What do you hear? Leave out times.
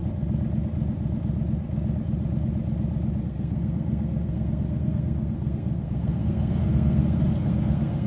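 Harley-Davidson Dyna Switchback's air-cooled V-twin idling steadily through Vance & Hines Switchback Monster Duals exhaust with standard baffles, a deep even rumble.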